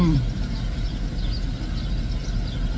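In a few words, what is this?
humming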